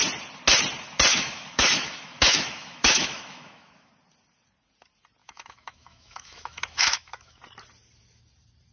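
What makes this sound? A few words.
rifle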